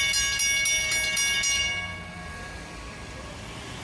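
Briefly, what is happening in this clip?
Railroad crossing warning bell ringing in rapid, even strokes over the fading rumble of the last freight cars rolling past.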